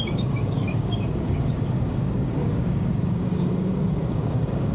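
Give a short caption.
Steady road and traffic noise of a car driving through city streets, a low even rumble with no sharp events.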